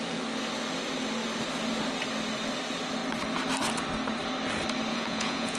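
Steady fan-like hum, with a few light ticks in the second half.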